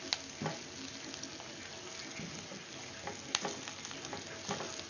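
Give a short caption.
Sliced shallots, garlic and red chili sizzling in oil in a pan as they are sautéed until wilted and fragrant. A silicone spatula stirs them with frequent, irregular scrapes and taps against the pan.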